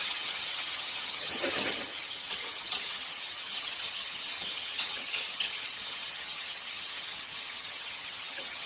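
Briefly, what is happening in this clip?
Onions, tomatoes, mutton and bitter gourd sizzling in a nonstick frying pan while a spatula stirs and scrapes the pan, with scattered knocks.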